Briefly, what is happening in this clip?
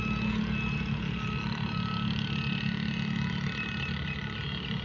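A motor vehicle's engine running steadily: a low rumble with a thin, high whine over it.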